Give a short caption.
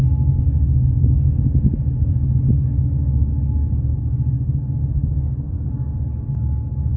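Low, steady rumble of a diesel train off-screen, slowly growing fainter and losing its higher sounds.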